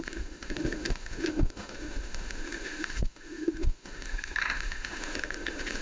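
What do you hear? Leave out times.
Underwater sound picked up by the camera at the reef: a steady, wavering wash of water with a few sharp knocks scattered through it.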